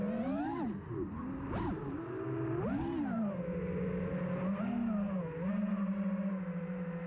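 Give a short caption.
FPV racing quadcopter's brushless motors (Rotor Riot 2207, 2450kv) whining. The pitch rises and falls in several quick swoops with throttle changes.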